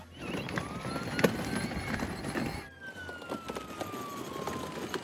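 Police siren wailing, its pitch climbing slowly and then sliding slowly down, over a rough noise with scattered clicks and knocks.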